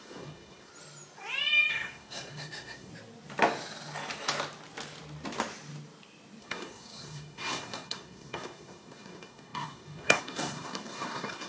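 A domestic cat gives one loud meow about one and a half seconds in, rising and then falling in pitch. Scattered knocks and taps follow.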